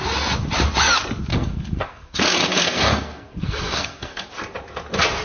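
Handheld power drill running in several short bursts.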